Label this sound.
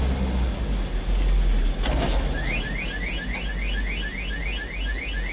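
car alarm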